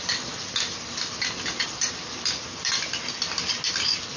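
A spoon knocking and scraping against the cooking pot as the pineapple and barbecue sauce are worked in: irregular sharp clinks, about three a second, over a low steady sizzle.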